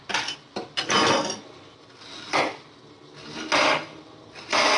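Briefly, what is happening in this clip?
Chef's knife slicing ginger on a wooden chopping board: sharp knife strikes on the board at an uneven pace, some single and some in quick runs, with short pauses between.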